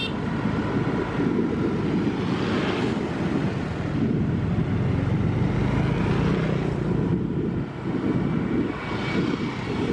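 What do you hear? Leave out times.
Steady running rumble of a motorbike ridden along the road beside the railway.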